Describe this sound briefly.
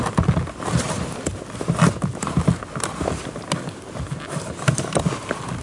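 Gloved fingers working a plastic wiring connector on a blower motor, pressing its release button and tugging at it: scattered faint plastic clicks, taps and rubbing.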